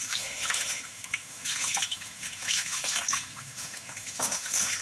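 Kitchen tap running into a bowl of rice in a sink while a hand swishes the rice to rinse off the starch: uneven splashing, with one sharp knock about three seconds in.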